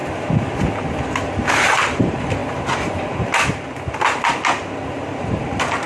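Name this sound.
pen case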